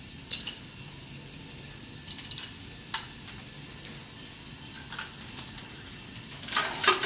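Balls rolling and clicking along the plastic tracks of a large K'nex ball machine, with scattered clicks and a quick run of louder clacks near the end.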